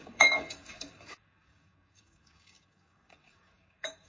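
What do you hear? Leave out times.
Metal cookware and utensils clattering.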